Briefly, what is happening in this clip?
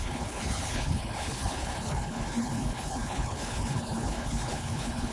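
Laser cutter cutting a wooden board: a steady hiss.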